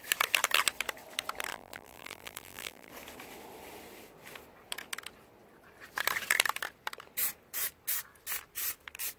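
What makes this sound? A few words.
spray can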